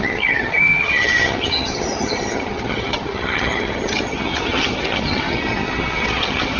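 Honeybees buzzing around a slab of comb, a steady hum that comes in about four and a half seconds in. A bird chirps a few times near the start, with faint clicks of handling.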